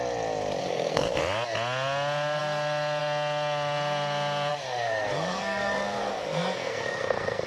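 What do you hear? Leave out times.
Chainsaw limbing felled trees, revving up into the cut and dropping back to idle over and over.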